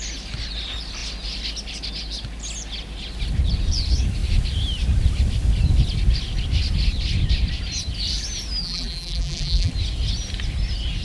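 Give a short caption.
Many small birds chirping and calling, with short high-pitched notes overlapping throughout.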